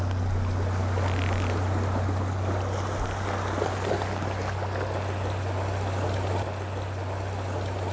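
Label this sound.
water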